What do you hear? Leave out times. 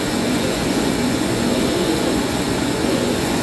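Steady background hiss with a faint low hum, unchanging throughout, with no distinct sounds standing out.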